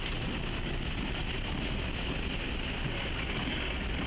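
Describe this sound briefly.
Class 101 first-generation diesel multiple unit running into the platform.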